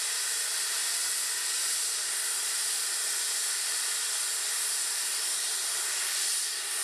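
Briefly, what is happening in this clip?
LNER A3 Pacific steam locomotive Flying Scotsman blowing off steam from its safety valves: a loud, steady hiss that does not let up. It is the sign that the boiler has reached full working pressure.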